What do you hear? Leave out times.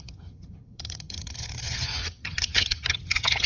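Plastic wrapper of an L.O.L. Surprise ball being torn open along its tear strip: a long run of crinkling, crackling tearing noises.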